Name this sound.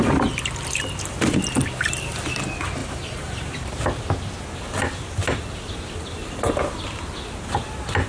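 knife chopping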